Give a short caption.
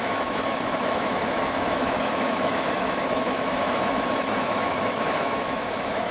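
Airliner turbofan jet engine running steadily.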